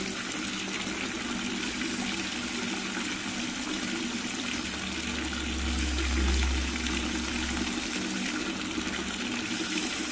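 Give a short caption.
Steady sound of reservoir water against the dam embankment.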